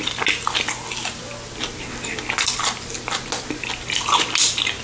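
A person chewing a mouthful of food, with faint, irregular mouth clicks and smacks.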